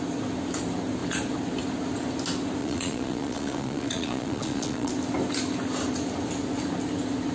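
Hand eating from a stainless-steel plate: fingers working the food, with scattered light clicks and taps against the metal. A steady low hum runs underneath.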